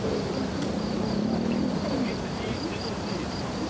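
An insect chirring in a steady, pulsing high trill, with people talking faintly underneath.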